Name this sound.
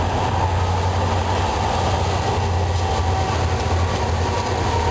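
freight train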